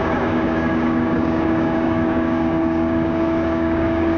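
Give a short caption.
Running noise heard inside the motor car of a JR East E231 series electric train moving at a steady speed.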